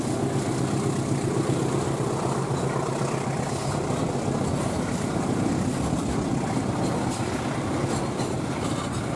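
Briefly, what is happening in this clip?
KAI diesel locomotive hauling a container freight train passes close by, its engine running with a steady low drone.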